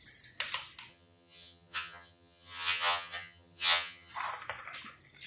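Protective cover sheet being peeled back off the adhesive of a diamond-painting canvas: faint, irregular crackles and rustles of the sheet lifting away from the glue.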